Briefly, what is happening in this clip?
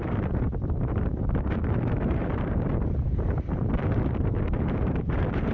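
Steady wind buffeting on the microphone of a camera moving downhill at skiing speed, a loud, rushing roar with no break.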